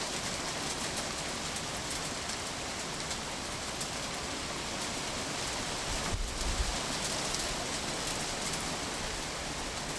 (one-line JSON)
{"title": "1919 7th street Berkeley", "date": "2011-03-19 00:24:00", "description": "sound of ice hail, passing train and storm, all of that while listening Crawl Unit / Drone 2", "latitude": "37.87", "longitude": "-122.30", "altitude": "8", "timezone": "US/Pacific"}